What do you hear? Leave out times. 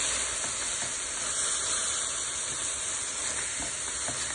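Kelp noodles sizzling in a hot pan as they are stir-fried with a plastic spoon, with a tablespoon of water just added.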